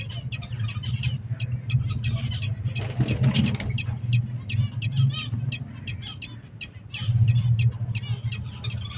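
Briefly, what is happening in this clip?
Budgerigars chirping: faint, rapid, high cheeps coming thick and fast throughout, over a low steady hum.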